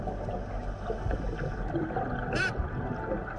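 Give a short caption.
Underwater scuba sound.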